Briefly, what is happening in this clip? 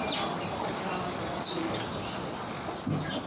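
Short, scattered high chirps from a blue-rumped parrot (nuri tanau).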